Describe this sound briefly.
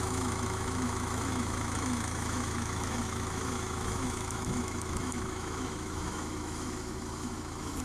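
New Holland tractor's diesel engine running steadily while it drives a Metal Fach front-loading round-bale wrapper.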